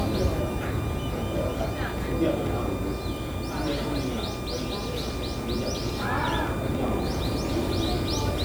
觀音洞, Lüdao Township - in front of the temple
In the square, in front of the temple
Zoom H2n MS+XY